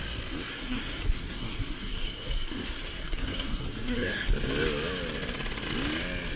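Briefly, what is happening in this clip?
Dirt bike engines revving up and down over and over, their pitch rising and falling with the throttle.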